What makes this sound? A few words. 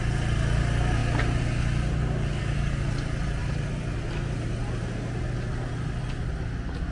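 engine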